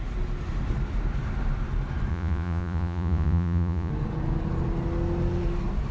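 Nissan GT-R's twin-turbo V6 and road noise heard from inside the cabin while driving, a steady low rumble with the engine note climbing a little after the middle.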